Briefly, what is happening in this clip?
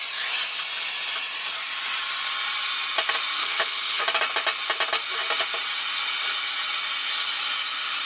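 Gas torch flame hissing steadily as it heats a cast-steel tow jaw for flame straightening.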